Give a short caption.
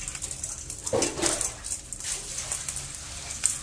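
Dozens of hermit crabs crawling over one another in a basin, their shells clicking, tapping and scraping against each other and the basin's sides in an irregular patter of small clicks.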